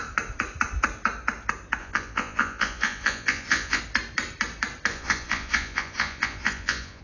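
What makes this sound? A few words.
tapping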